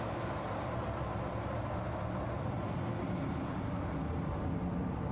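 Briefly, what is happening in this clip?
Steady mechanical drone and rumble, with no change in level, from machinery running.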